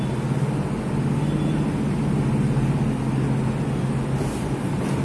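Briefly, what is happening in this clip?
A steady low hum of background room noise, with faint strokes of a marker writing on a whiteboard.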